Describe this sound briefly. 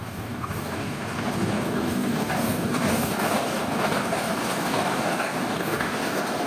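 Awam Express passenger train passing at speed.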